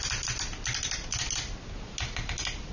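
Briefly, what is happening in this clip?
Akko Mod007v2 mechanical keyboard with clicky Kailh Box Jade switches being typed on.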